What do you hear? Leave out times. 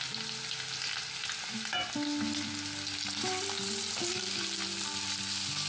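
Diced potatoes frying in hot oil in a small cast-iron kadai, sizzling and crackling steadily as a wooden spoon stirs them.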